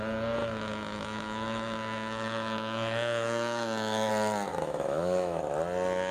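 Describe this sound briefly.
A 21.2 cc Echo weed-eater two-stroke engine with a straight-pipe exhaust, running hard in an RC boat.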